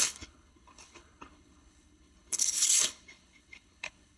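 1994-95 Fleer basketball cards stuck together being peeled apart by hand: a short crackle at the start, then a half-second tearing sound about two and a half seconds in that ends in a sharp snap as the card comes free, with a few light clicks of card handling after. The cards are stuck together with age.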